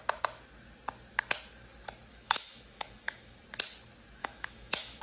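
Black plastic charging case of budget wireless earbuds handled in the fingers, its lid clicking open and snapping shut: a quick, irregular string of sharp plastic clicks.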